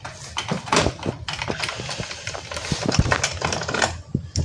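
Hand screwdriver turning a screw in a TV's sheet-metal chassis frame: a run of small irregular clicks and metal scraping, with a few sharper clicks among them.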